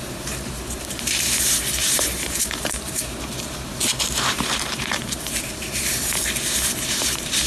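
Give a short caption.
Dried chunks of Comet and Ajax cleanser powder mixed with gym chalk being crushed and crumbled by hand, giving soft, irregular crunches and crackles as the slab breaks into powder, with a few sharper cracks.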